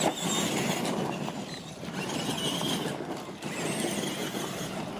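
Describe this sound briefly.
Radio-controlled monster trucks racing on dirt, their electric motors whining up and down in pitch over the crunch of the tyres.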